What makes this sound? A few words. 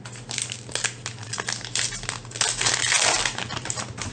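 card pack wrapper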